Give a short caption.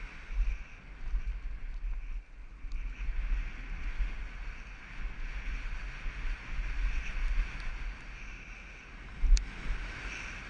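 Downhill mountain bike ridden fast down a dry dirt trail, heard through a helmet-mounted camera: steady wind buffeting on the microphone over tyre and frame rattle.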